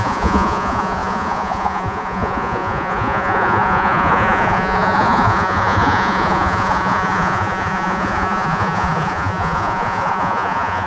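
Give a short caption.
Road traffic on the highway bridge alongside.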